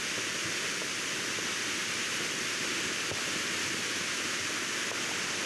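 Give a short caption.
Three linked BUGANO Everest ground fountains burning together: a steady rushing hiss of spraying silver sparks that grows gradually louder.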